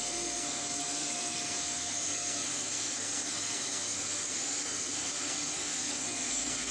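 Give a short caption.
Carpathian SMSA 110 semi-automatic horizontal band sawmill running steadily, a strong high hiss over a motor hum, as its saw head travels along the rails.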